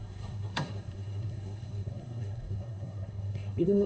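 Silicone spatula working thick jackfruit jam in a nonstick pan, with one sharp tap about a second in, over a steady low hum.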